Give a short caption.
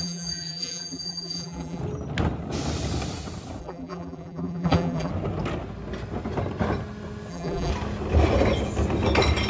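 Freightliner M2 rear-loader garbage truck with a McNeilus body working a pickup.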